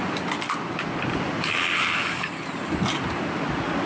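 Light clicks and taps of plastic fan parts and a hand tool being handled while a driver unit is fitted into a ceiling-fan motor housing, with a short rustle about halfway through, over a steady background noise.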